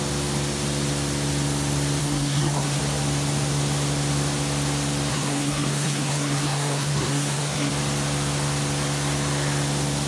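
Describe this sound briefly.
Rollover car-wash gantry's high-pressure water jets spraying with a steady hiss, over a steady low hum from its pump motors.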